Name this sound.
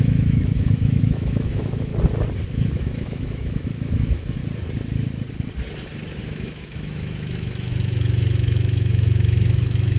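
engine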